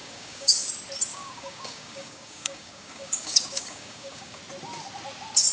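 Baby macaque shrieking in short, very high-pitched squeals, in three bouts: about a second in, around the middle, and near the end. These are distress cries while its mother grips and handles it roughly.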